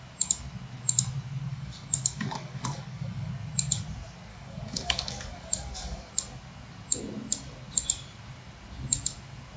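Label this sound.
computer mouse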